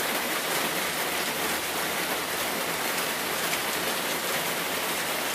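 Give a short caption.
A steady, even hiss with no distinct clicks or taps.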